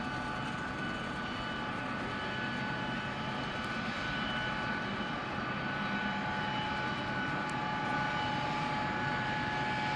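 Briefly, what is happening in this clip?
A US Air Force C-32A (Boeing 757) taxiing, its two Pratt & Whitney PW2040 turbofans running at taxi power.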